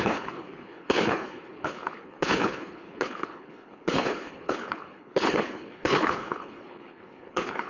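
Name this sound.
firework cake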